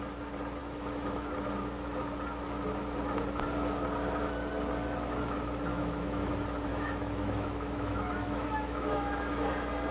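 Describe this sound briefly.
A steady film-soundtrack drone of several held tones.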